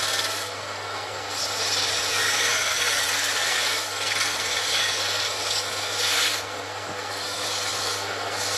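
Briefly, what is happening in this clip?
Turning gouge cutting a spinning wooden blank on a wood lathe.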